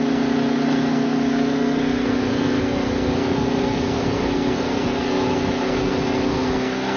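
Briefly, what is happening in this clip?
Chevy 350 small-block V8 running.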